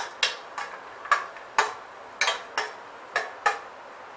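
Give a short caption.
A metal spoon scraping and clinking against a stainless steel kadai as cashews are stirred while they fry in ghee.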